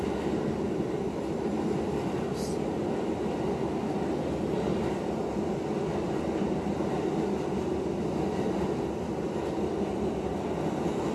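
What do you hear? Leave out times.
R68A subway car running through a tunnel, heard from inside the car: a loud, steady rumble and rattle of wheels on track.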